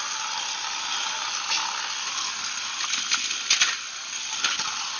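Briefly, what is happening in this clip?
Two Crush Gear toy battle cars, Arkcavalier and Garuda Phoenix, running: their small electric motors and gearboxes whir with a steady high buzz. Frequent sharp clicks and knocks come through it as the plastic cars clash against each other and the arena wall.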